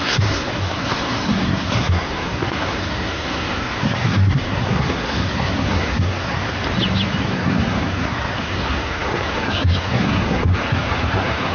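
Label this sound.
ambience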